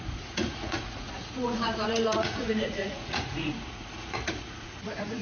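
Long metal spoon stirring chopped vegetables in a stainless steel pot, knocking sharply against the pot's side several times, over a soft sizzle of the vegetables frying.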